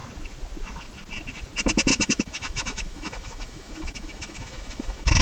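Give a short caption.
Graphite pencil scratching on paper, faint.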